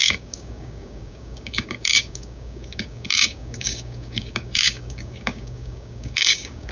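Small metal parts of a Lucznik E8 lock cylinder clinking against a metal pin tray as they are handled and set down: six sharp clicks, one every second or so.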